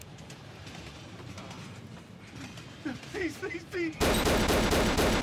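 A man's short strained cries, then, about three and a half seconds in, a sudden loud burst of rapid gunfire, a handgun fired over and over in quick succession for about a second and a half.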